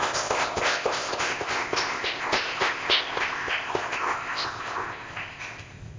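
Congregation applauding: many people clapping at once, thinning out and stopping near the end.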